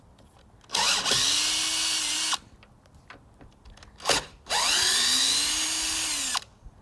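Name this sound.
power drill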